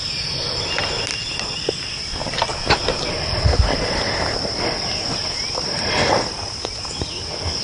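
A steady, high-pitched insect chorus of crickets, faint throughout, with scattered light rustles and clicks as someone walks through the garden.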